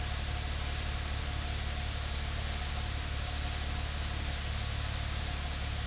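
2012 Cadillac SRX's 3.6-litre V6 idling steadily through its stock dual exhaust, heard at the tailpipes: an even, low rumble that is mostly engine with little exhaust note.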